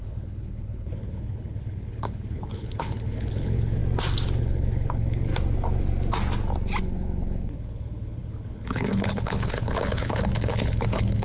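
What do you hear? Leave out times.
A car tyre rolling over and crushing brittle objects: several spells of dense crackling and cracking, separated by quieter pauses, over the low hum of the car's engine.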